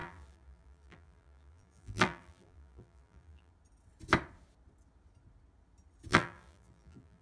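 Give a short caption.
Chef's knife chopping through a firm peeled vegetable onto a wooden cutting board.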